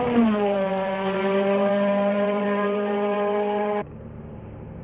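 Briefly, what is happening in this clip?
Rally car passing flat out on a gravel stage.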